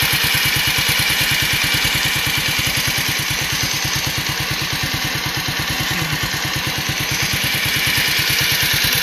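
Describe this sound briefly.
An engine idling steadily, its low pulses evenly spaced.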